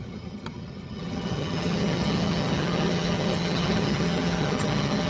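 Corn harvester running while cutting standing corn, heard from inside the cab: a steady machine drone with a low hum that grows louder about a second in.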